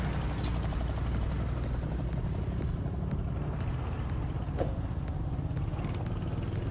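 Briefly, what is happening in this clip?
Motorcycle being ridden on a rough dirt and gravel road: a steady low rumble of engine and wind noise.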